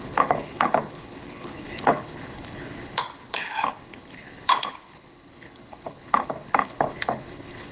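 A spoon stirring cooked macaroni, shredded cheese and milk in a baking dish: wet stirring with irregular clicks and knocks of the spoon against the dish, about a dozen, spread throughout.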